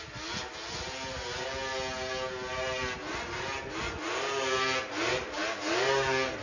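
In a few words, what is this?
snowmobile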